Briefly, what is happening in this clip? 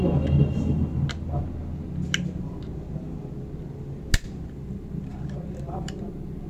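Sharp plastic clicks as the snap-fit clips of an Adata HD330 portable hard drive's plastic casing are pried loose with a thin metal tool: about seven separate snaps at irregular intervals.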